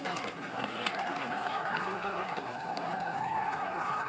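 Several voices shouting after a near miss at goal, merging into a long drawn-out cry with a slowly falling pitch, with a few sharp knocks underneath.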